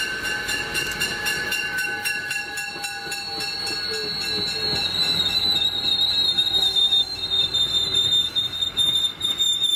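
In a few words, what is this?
passenger train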